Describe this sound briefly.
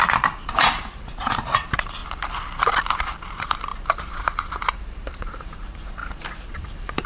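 Plastic toys being handled: sharp clicks and knocks of plastic pieces against a metal muffin tin and a plastic plate.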